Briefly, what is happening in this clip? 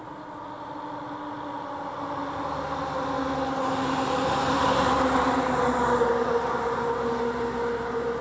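An emergency vehicle with its siren on, approaching and passing.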